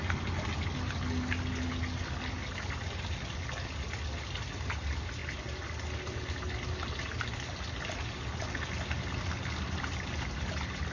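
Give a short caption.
Koi pond water trickling steadily, with a low steady hum underneath.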